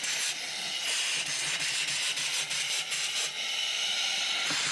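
Small single-cylinder reversing steam engine running on steam, with a loud steady hiss of steam and faint rapid exhaust beats. The hiss shifts in tone a couple of times as the forward-reverse lever is worked.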